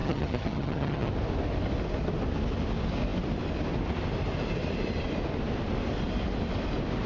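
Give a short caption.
Long string of autorack freight cars rolling past close by: a steady, continuous noise of steel wheels running on the rails.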